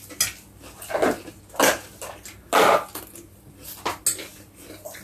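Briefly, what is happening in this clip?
Irregular clinks and taps of a fork on a plate and a knife on a board as food is eaten and cut.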